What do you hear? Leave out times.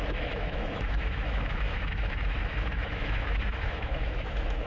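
Wind rushing over the microphone and mountain bike tyres rolling on a snowy, icy road during a fast descent: a steady, loud rush with a constant hum and scattered small crunches and clicks.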